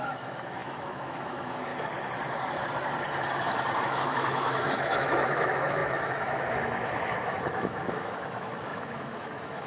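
Boat engine idling with a steady low hum, under a rushing noise that swells through the middle and fades near the end.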